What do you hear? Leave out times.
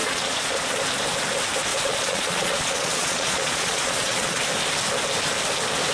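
Steady rain falling, an even unbroken hiss of many drops.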